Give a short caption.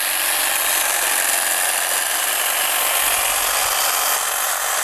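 Huter electric hedge trimmer running steadily, its reciprocating blades clipping thuja shoots.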